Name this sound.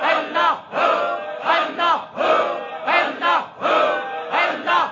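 chanting crowd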